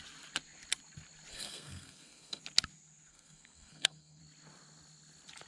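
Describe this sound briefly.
Fishing gear and a boat hull being handled: about half a dozen sharp clicks and knocks as a baitcasting reel is worked and the rod moved for another cast, over a faint steady high-pitched hum.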